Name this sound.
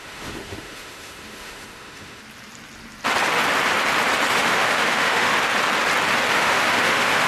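rain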